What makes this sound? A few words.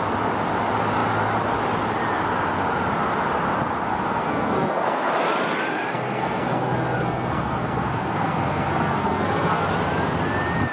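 ambulance siren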